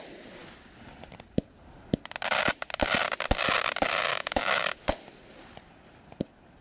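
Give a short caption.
TSky Thunderstruck 500 g, 30-shot consumer firework cake firing. Irregular sharp bangs and deeper launch thumps are broken by three long stretches of dense crackling.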